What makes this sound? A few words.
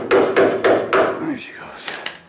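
hammer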